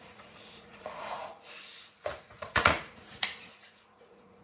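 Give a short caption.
Dogue de Bordeaux handling a knotted chew bone on a wooden floor.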